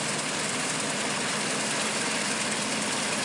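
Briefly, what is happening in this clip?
Bizon Rekord Z058 combine harvester running steadily while harvesting oats: its diesel engine and threshing machinery make a continuous mechanical hum. It grows slightly louder as the machine approaches.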